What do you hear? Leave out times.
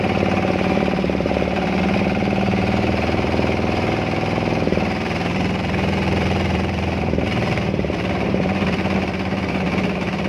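Diesel engine of a wooden motor boat running steadily under way.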